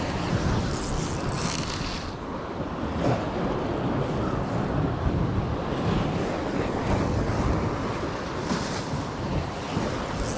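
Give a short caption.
Steady rushing noise of wind on the microphone mixed with sea surf washing against the rocks.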